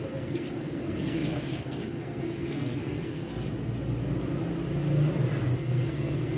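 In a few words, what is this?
hum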